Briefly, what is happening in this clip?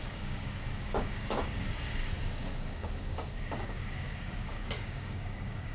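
Scattered clicks and knocks of a screwdriver and hands working at the plastic side panels of a Xerox WorkCentre copier.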